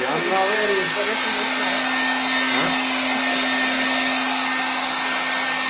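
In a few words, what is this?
hair dryer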